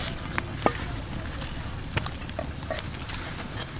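A handful of sharp, separate taps and clicks from a steel cleaver cutting into the rind of a whole jackfruit.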